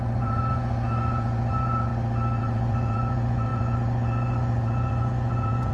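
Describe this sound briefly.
Telescopic boom lift running.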